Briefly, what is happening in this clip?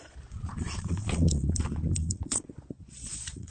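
Crunching on packed snow and ice.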